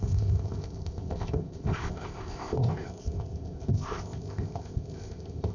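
Small boat rocking on calm sea: a low rumble broken by a few irregular dull thumps, as water knocks against the hull.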